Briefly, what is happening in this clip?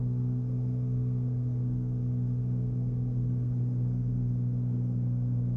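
Single-engine light aircraft's engine and propeller droning steadily, heard from inside the cockpit, with a low, even pitch that does not change.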